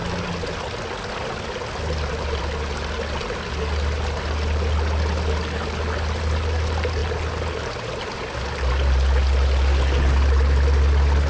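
Water running out of a corrugated metal culvert pipe: a steady rush of flowing water. A low rumble comes and goes underneath and grows louder about eight and a half seconds in.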